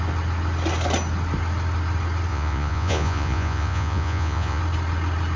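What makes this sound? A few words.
truck engine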